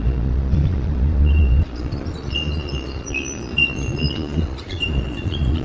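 Bush birds calling: many short, high, clear notes repeated over and over, overlapping one another.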